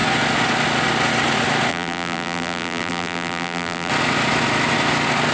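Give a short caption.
Timber King 1200 portable band sawmill running steadily under load, its engine driving the band blade through a log in one continuous cut.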